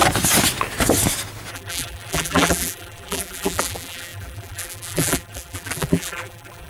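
Paper leaflets and card being handled and unfolded, rustling in irregular bursts that are loudest about a second and a half and two and a half seconds in.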